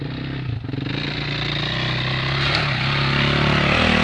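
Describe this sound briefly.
KTM 525 EXC dirt bike's single-cylinder four-stroke engine being ridden off-road, its pitch rising and falling as the throttle is worked. It starts faint and grows louder as the bike comes nearer, with two brief dropouts in the sound.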